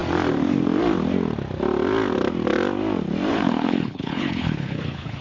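Dirt bike engine revving up and down as the rider works the throttle, its pitch rising and falling about twice a second, easing off near the end.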